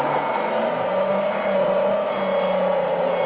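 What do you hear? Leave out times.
1/14-scale RC Komatsu D65PX bulldozer running steadily as it crawls and pushes soil: its sound unit's imitation diesel engine mixed with the drive's mechanical whine.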